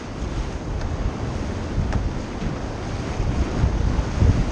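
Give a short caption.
Whitewater rapids rushing and churning around an inflatable raft, a steady roar of water with wind buffeting the microphone.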